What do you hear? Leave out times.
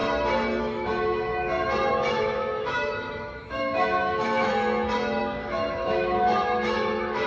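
Church tower bells rung one after another in a quick, unbroken sequence, each strike ringing on under the next.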